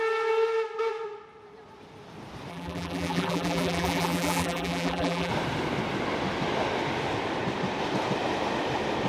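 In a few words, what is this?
steam locomotive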